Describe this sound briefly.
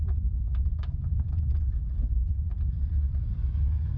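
Light clicks and taps of hands working at the back of a truck camper, fishing an electrical cable up through a hole, over a steady low rumble.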